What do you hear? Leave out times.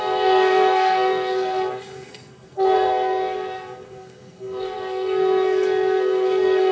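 Diesel locomotive air horn sounding three blasts.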